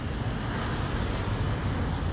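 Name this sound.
traffic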